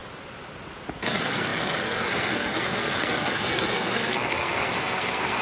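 Small forest creek trickling and splashing over rocks, a steady rush of water that starts suddenly about a second in and steps down a little in level near the end.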